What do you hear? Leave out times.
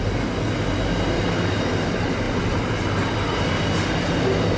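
Container wagons of a long intermodal freight train rolling steadily past at close range: a continuous loud rumble and clatter of wheels on the rails.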